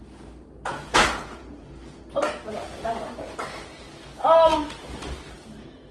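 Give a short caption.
Window blinds being handled: several sharp clacks and knocks.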